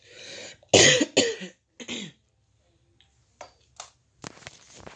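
A person coughing in a quick run of two or three short, loud coughs about half a second in.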